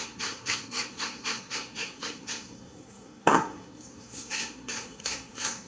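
Hand-twisted spice grinders grinding in quick rasping strokes, about four a second: first a salt grinder, then, after one sharp knock of a grinder set down on the wooden cutting board about three seconds in, a pepper grinder.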